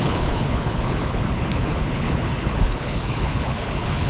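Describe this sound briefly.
Steady rumble and hiss of surf breaking on an open beach, with wind noise on the microphone.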